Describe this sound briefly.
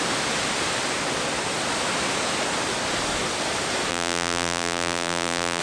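The 120-metre Velo de Novia waterfall: a loud, steady rush of falling water, unbroken throughout.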